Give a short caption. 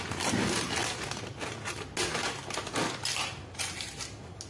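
Foil-lined plastic snack packets crinkling and rustling as they are handled and cut open with scissors, with corn puffs poured out into a ceramic bowl.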